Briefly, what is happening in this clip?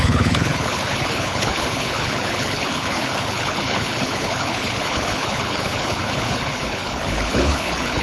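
Trials motorcycle engine revving up and down in bursts as the bike climbs a rocky stream bed.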